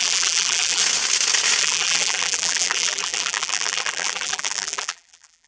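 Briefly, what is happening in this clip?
Soda-bottle airsoft machine gun run off a backpack-mounted compressed-air tank firing a continuous burst: a loud rush of air packed with a rapid crackle of pellets.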